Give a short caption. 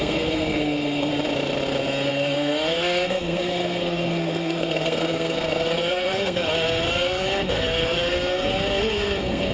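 Racing kart's engine heard close up from on board, revving up along the straights and dropping in pitch into the corners, over and over as the kart laps.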